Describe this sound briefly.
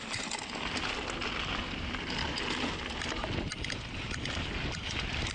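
Rocky Mountain Slayer mountain bike ridden downhill on a dirt trail: wind rushing over the GoPro's microphone, tyres rolling over dirt and stones, and the bike rattling with frequent clicks and knocks.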